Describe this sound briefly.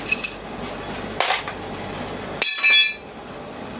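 Steel parts being set down and handled on a steel workbench.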